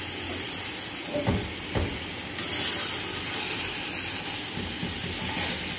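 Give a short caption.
A plastic spatula stirring a hot yogurt-and-onion broth in a large aluminium pot on a lit gas stove, over a steady hiss.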